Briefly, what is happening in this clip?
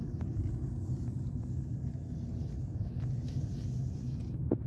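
Car cabin noise while driving: a steady low engine and road rumble.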